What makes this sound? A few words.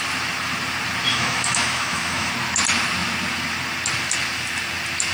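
computer mouse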